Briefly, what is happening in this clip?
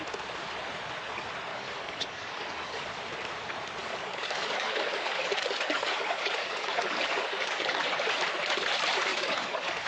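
Shallow stream running over stones.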